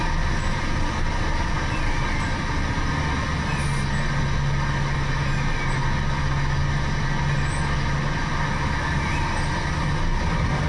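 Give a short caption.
Engine and running noise heard from inside a Wright Solar bus on a Scania chassis as it drives.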